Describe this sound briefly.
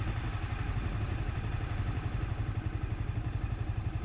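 Honda CBR300R's single-cylinder engine running steadily on the move, with no change in pace.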